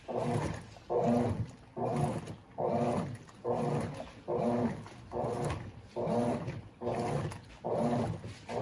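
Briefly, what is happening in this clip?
Colormaq LCA12 top-loading washing machine agitating a load on its wash cycle.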